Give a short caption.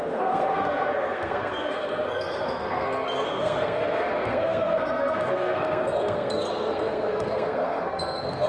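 Basketball being dribbled on a hardwood court during play, with short high squeaks from sneakers and indistinct shouting and chatter from players, benches and spectators, steady throughout in a reverberant gym.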